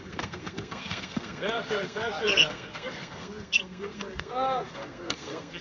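Indistinct voices of players and coaches calling and talking across the field. A couple of short high chirps and a single sharp click come partway through.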